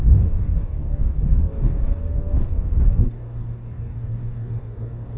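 Honda Gold Wing motorcycle at highway speed: loud wind buffeting on the microphone over the engine's drone, with a faint tone rising slowly. About three seconds in the sound switches abruptly to a quieter, steadier low engine and road drone.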